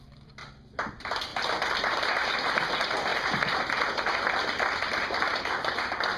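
Audience applauding. It starts about half a second in and thins to a few separate claps near the end, where it cuts off abruptly.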